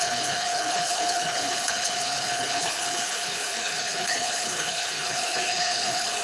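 A steady whirring hum with a high hiss and one held tone, like a small motor running, that stops near the end. Two sharp clicks come about two and a half seconds apart.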